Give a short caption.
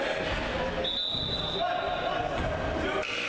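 A basketball being dribbled on a hardwood gym floor, with the thuds echoing in the hall under a steady hubbub of players' and spectators' voices.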